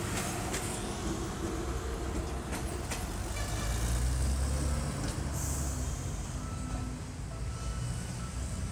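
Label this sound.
train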